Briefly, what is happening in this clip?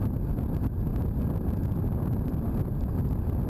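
Loud, steady wind roar buffeting the microphone of a camera on a mountain bike riding fast on asphalt.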